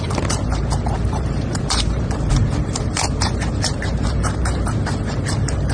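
Giant panda chewing bamboo shoots: irregular crisp crunching and snapping, with a couple of louder cracks about two and three seconds in, over a steady low background rumble.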